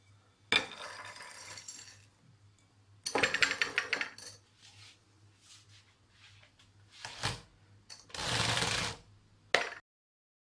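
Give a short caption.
Toasted, crushed hazelnuts and almonds poured from a ceramic bowl into a glass jar, rattling and pattering against the glass in a few separate pours.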